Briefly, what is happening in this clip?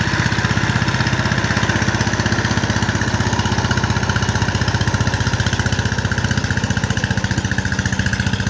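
Walk-behind power tiller's single-cylinder diesel engine running steadily as the tiller ploughs through deep paddy mud on cage wheels.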